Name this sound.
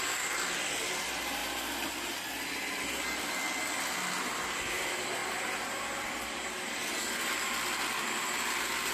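robot vacuum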